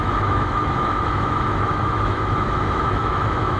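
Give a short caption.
Benelli TNT25 motorcycle riding at highway speed, about 100 km/h. A steady rush of wind and road noise sits over the single-cylinder engine's running note and a steady whine.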